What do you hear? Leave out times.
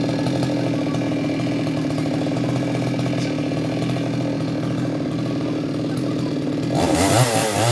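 Maestro 6500 two-stroke chainsaw idling steadily.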